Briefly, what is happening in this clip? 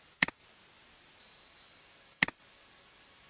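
Computer mouse clicks.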